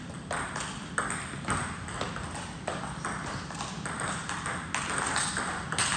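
Table tennis balls ticking against bats and table tops: a series of sharp, irregular clicks, several a second.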